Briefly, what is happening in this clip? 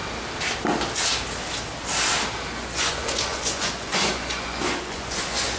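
Irregular taps and knocks with a few short rustling swishes: handling noise from a handheld camera and footsteps on a tile floor.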